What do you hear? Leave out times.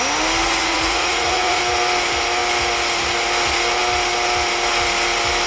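Power drill running as a twist bit drills out a damaged screw head in a motorcycle's front brake master cylinder reservoir cap.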